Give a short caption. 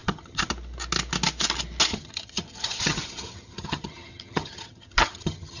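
Plastic Blu-ray case being handled as its seal stickers are peeled off the edge and the case is opened: an irregular run of sharp plastic clicks, crackles and tearing.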